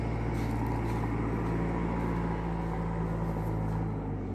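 An engine running steadily, a low hum that shifts in pitch about four seconds in.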